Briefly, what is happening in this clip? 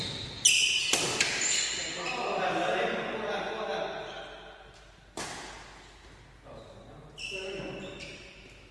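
A badminton rally in a large hall: sharp racket strikes on the shuttlecock and thuds of footfalls on the wooden court, coming in quick runs with short gaps between. The strikes echo in the hall.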